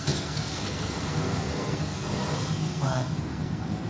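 1995 SsangYong's engine idling steadily, a low even hum heard from beneath the vehicle.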